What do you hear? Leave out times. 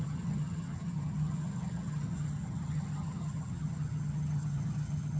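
Steady low engine-like hum with a thin, steady high whine above it.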